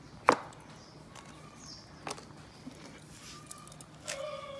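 Handling noise from a wristwatch being put down or picked up. There is a sharp click about three-quarters of half a second in and a fainter knock about two seconds in, over low background hiss.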